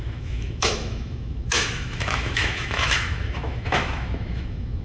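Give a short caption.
Heavy walk-in cooler door being worked.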